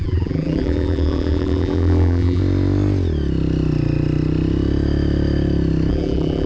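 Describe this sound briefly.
Dirt bike engine under way, revving up and dropping off over and over in pitch as the rider works the throttle and gears.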